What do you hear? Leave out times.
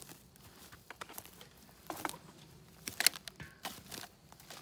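Milwaukee M18 Fuel brushless cordless chainsaw running at full speed with a high whine, in three runs.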